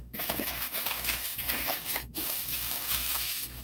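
Cardboard box flaps being pulled open and packing material rustling and crinkling as it is lifted out of the box, broken by two brief gaps.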